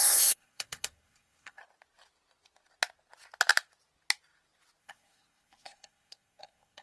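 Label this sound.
drill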